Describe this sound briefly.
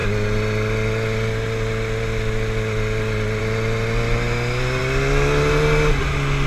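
Sport motorcycle engine heard from on board while riding.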